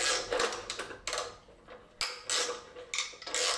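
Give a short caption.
Hand socket ratchet clicking in repeated short strokes as bolts are turned on the engine's pulley and dynamo mounting, in runs with short pauses.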